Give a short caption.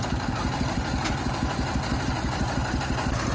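Single-cylinder diesel engine of a công nông, a homemade three-wheeled dump truck, idling with a steady, rapid, even beat while its dump bed is raised.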